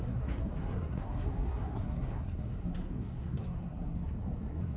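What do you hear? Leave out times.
Steady low rumble of the Twilight Express sleeper train running, heard from inside its dining car, with a few faint clicks and knocks.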